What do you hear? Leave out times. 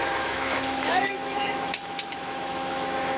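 Truck engine running steadily, a constant droning hum.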